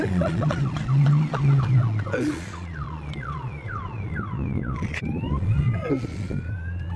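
A car alarm sounding, cycling through its tone patterns: quick repeated chirps, then a run of falling sweeps, then slow rising sweeps near the end, with a low steady hum underneath.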